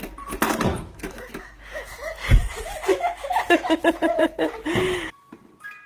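A jack-in-the-box thumps open about two seconds in, and a toddler answers with a quick, even run of laughing syllables. The sound cuts off abruptly near the end.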